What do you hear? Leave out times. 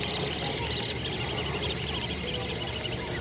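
Steady high-pitched chorus of insects shrilling.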